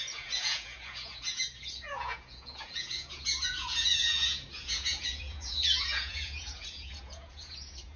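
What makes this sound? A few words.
parrot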